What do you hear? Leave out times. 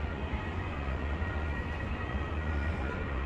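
Busy city street at night: a steady low rumble of passing road traffic under a general street hum, with faint steady high tones above it.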